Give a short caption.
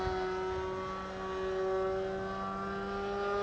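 RC Phoenix Edge 540 model airplane's engine with a can muffler running in flight.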